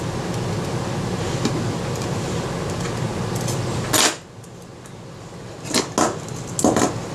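Small metal clicks of tweezers and shutter parts being set in place: one sharp click about three and a half seconds in, then a few lighter ticks near the end, over a faint steady hiss.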